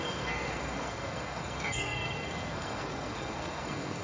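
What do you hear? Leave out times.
Steady rain falling.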